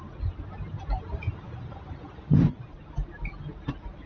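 A few faint computer mouse clicks over low room noise, with one louder short knock about two and a half seconds in.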